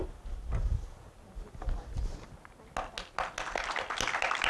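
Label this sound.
applause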